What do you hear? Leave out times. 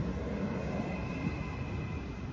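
FS ETR 521 'Rock' double-deck electric multiple unit running past close by. Its wheels and running gear rumble and click over the rails, with thin high wheel squeals now and then.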